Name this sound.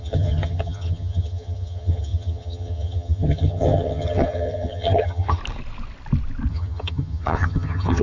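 underwater water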